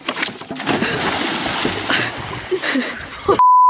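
Water splashing and churning as a person plunges into a lake. About three and a half seconds in, a loud steady single-tone censor bleep replaces all other sound for about a second.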